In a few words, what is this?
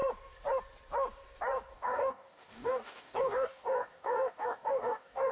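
dog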